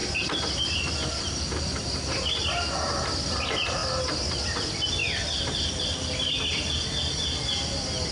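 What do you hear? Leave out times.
Morning chorus of small birds chirping and calling, with many short notes that sweep downward, over a steady, pulsing, high-pitched insect trill.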